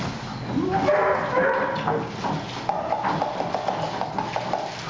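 Bernese mountain dog whining: short rising and falling whines, then one long pulsing whine, over the steady running of an underwater treadmill.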